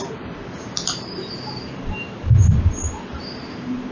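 Two computer mouse clicks, about a second apart, followed by a short, low muffled rumble about two and a half seconds in, the loudest sound here.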